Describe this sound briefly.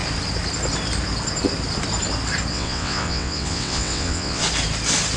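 A steady, high-pitched chorus of insects trilling, with a few soft rustles in the undergrowth.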